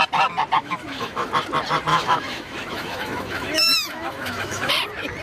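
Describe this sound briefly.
A mixed flock of white domestic geese and Canada geese honking.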